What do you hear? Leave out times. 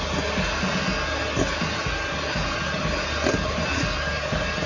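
Handheld electric mixer running at a steady speed, its wire beaters creaming butter and brown sugar in a stainless steel bowl. The beaters knock against the bowl a few times.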